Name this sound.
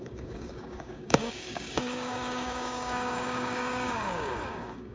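DC motor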